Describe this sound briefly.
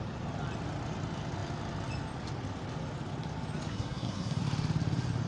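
Motorcycle engine running steadily while it is ridden through town traffic, over a wash of street noise.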